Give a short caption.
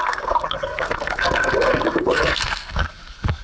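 Fast stream water heard through a camera held underwater: a loud, muffled churning and gurgling full of crackling bubble clicks.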